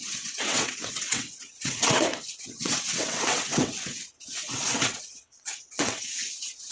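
Corrugated cardboard packing being torn away by hand and plastic wrap crinkling as a parcel is unwrapped: an uneven string of rustles and tears, loudest about one and a half seconds in.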